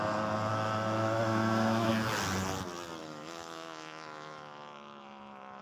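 Drag-racing motorcycle engines at full throttle, loud and high-pitched, peaking about two seconds in as they pass. After a sudden drop, a quieter engine note dips and then climbs again.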